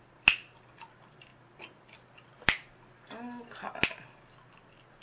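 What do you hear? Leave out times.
Chewing gum cracking and snapping in the mouth.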